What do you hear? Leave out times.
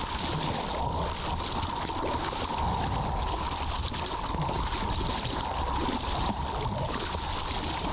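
Churning water rushing and splashing over a surfboard-mounted camera as the board moves through whitewater.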